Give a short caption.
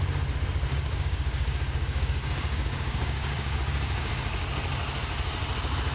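Yezdi Scrambler's 334cc single-cylinder liquid-cooled engine idling steadily, heard at its exhaust.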